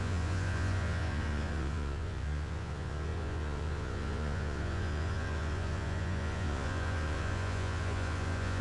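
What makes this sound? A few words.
ATV engine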